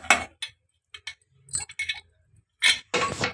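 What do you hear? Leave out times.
Small stainless-steel pressure cooker being closed: the lid clinks and knocks against the pot's rim in a run of short metal clanks.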